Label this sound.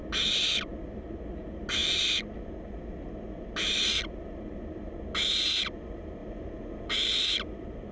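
barn owl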